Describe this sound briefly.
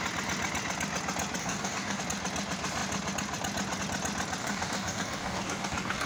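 Stationary single-cylinder diesel engine running steadily under load, belt-driving a concrete mixer and hoist.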